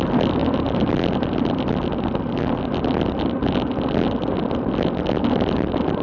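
Steady rush of wind over an action camera's microphone on a bicycle descending at about 40 mph, mixed with road noise from the tyres on the asphalt.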